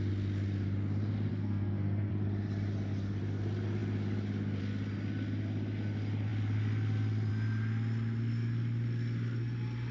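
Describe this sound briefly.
Challenger 1 main battle tank on the move, its Perkins Condor CV12 V12 diesel engine running at a steady low drone with a thin high whine above it.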